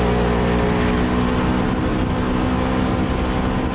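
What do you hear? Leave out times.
Polaris RZR 1000 side-by-side engine running at a steady high throttle under load while climbing a sand dune.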